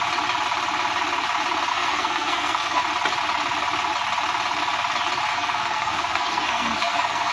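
Sonalika DI-50 RX tractor's diesel engine idling steadily, with a fine, even pulsing.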